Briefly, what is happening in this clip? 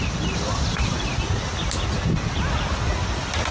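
Outdoor ambience: a steady low rumble of wind on the microphone.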